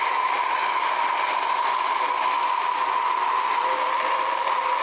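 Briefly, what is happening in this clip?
Gas-fired live-steam model locomotive under steam on a stand.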